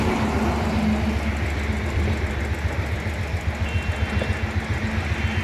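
Motorcycle engine running with a steady low rumble and an even pulsing beat.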